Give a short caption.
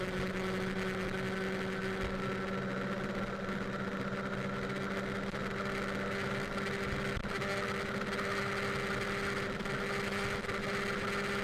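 Tuned MBK 51 moped's Bidalot G2RR 50cc two-stroke single, breathing through a Giannelli Black Gun expansion pipe, running flat out at high revs through a full-throttle run from a standstill to about 100 km/h. The pitch stays nearly level and creeps slowly upward the whole way, as the variator holds the engine high in its rev range while the speed climbs.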